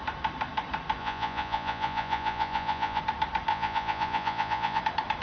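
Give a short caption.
RFID dry-inlay lamination machine running, making a rhythmic mechanical clicking with a ringing note on each stroke.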